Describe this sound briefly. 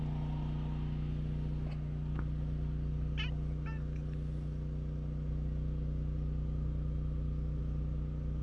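Tortoiseshell cat giving short, soft meows, about six spread out, as it seeks affection.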